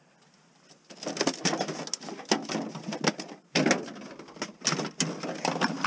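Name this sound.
plastic bags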